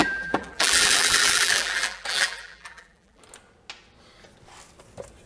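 A wrench loosening an 18 mm brake caliper bolt on a Jeep Grand Cherokee's rear axle: a loud burst lasting about a second, about a second in, then scattered clicks and light metal knocks.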